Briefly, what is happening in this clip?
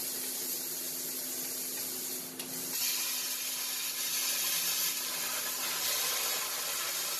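Everlast Power Plasma 60 plasma cutter with a machine torch cutting sheet metal on a CNC table: a steady, loud hiss of the arc and air, with a steady hum underneath.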